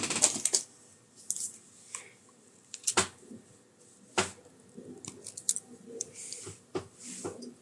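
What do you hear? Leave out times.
Scattered short clicks and rustles of small items being handled on a table.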